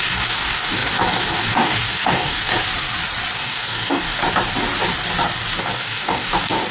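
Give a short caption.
Grated onion sizzling in hot mustard oil in a non-stick wok, frying until it changes colour, with a spatula clicking and scraping against the pan as it is stirred.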